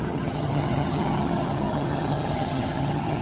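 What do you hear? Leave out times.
Farm tractor engine running with a steady low hum as the tractor drives close past.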